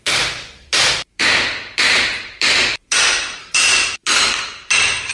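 Hammer blows on the axe head held in a vise, knocking the broken wooden handle stub out of the eye: about ten sharp metallic strikes in quick succession, each ringing briefly before it dies away.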